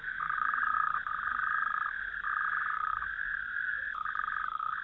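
Male toads calling together from a pond: overlapping trills made with an inflated throat sac. One higher trill runs on without a break, while another sounds in calls of about a second each, separated by short gaps.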